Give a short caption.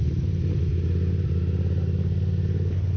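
Motorcycle engine running on the move, its note rising and falling with throttle and speed.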